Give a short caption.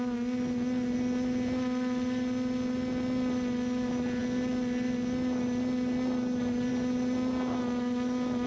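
Quadcopter's electric motors and propellers humming steadily, heard close up from the drone's own onboard camera. The hum is one steady pitch with a stack of overtones and barely changes.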